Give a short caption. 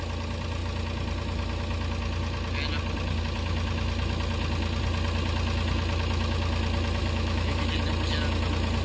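An engine running steadily at idle with a low hum.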